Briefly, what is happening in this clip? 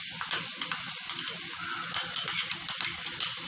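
Ridge gourd and potato pieces frying with poppy seed paste in a kadai, a steady sizzle. A spatula stirs and scrapes against the pan, making frequent sharp clicks.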